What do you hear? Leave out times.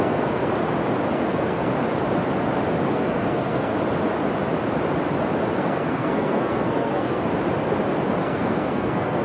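River water rushing over rocks through rapids and small cascades: a steady, unbroken whitewater rush.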